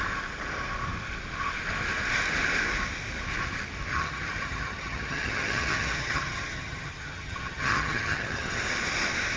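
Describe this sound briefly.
Water rushing and splashing against a Fanatic FreeWave 76 windsurf board as it sails through whitewater and chop, mixed with wind.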